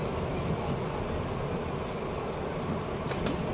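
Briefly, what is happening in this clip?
Steady in-cabin noise of a police patrol car driving through falling snow: a continuous hum of engine, road and heater blower, with occasional short rustles.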